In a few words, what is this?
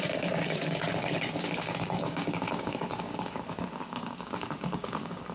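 soda pouring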